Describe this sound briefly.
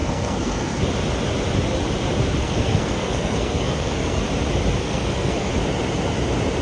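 Steady rush of flowing water.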